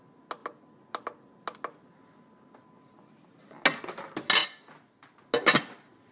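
Crock-Pot slow cooker control button clicking four times, about every half second, as the cook-time setting is stepped through. Then the glass lid clatters onto the stoneware crock in two bursts, the second one loudest.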